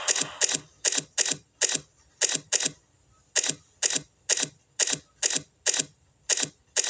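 A rapid string of short, sharp clicks, about three a second and sometimes in close pairs, with quiet between them.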